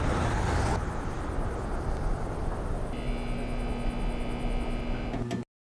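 Steady low rumbling noise, like wind or a distant engine. About two and a half seconds in, a faint chord of steady high tones joins it, and everything cuts off abruptly just before the end.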